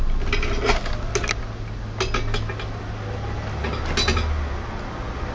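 Soaked willow rods clicking and scraping against each other and against the wooden jig block as they are bent over and woven in, in short scattered clusters of ticks, over a steady low rumble.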